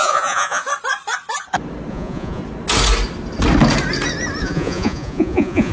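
People laughing in short repeated bursts, with two loud thumps or knocks about two and a half and three and a half seconds in.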